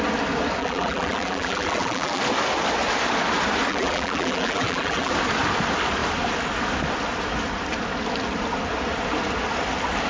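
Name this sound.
ocean waves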